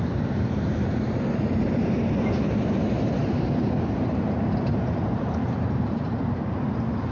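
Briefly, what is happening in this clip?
Union Pacific maintenance-of-way train approaching on the rails.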